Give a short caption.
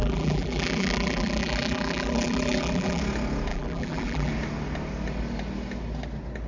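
A car's turn-signal indicator ticks steadily in the quiet cabin of a BMW i4 M50 waiting at a traffic light.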